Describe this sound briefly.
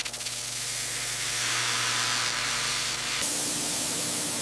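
Abrasive flap wheel grinding a pistol's metal, a steady rasping hiss over a low hum.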